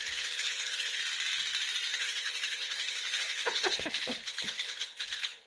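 Wind-up chattering-teeth toy running on a tile floor: a fast, steady clicking rattle from its clockwork that stops about five and a half seconds in.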